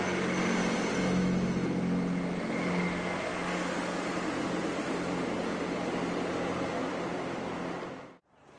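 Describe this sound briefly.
Class 158 diesel multiple unit drawing into the platform, its underfloor diesel engines running louder as it comes alongside, with a faint high whine over the engine note.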